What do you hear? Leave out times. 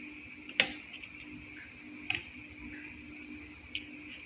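Metal spoon clinking against a ceramic soup bowl as it scoops through broth: about nine sharp, irregular clinks.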